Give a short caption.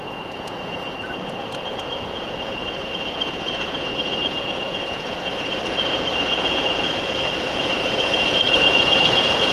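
English Electric Class 20 diesel-electric locomotive passing.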